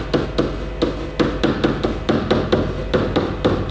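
Pen tip tapping and stroking on a whiteboard while a short formula is written: a quick, irregular run of sharp taps and short scrapes, about four a second.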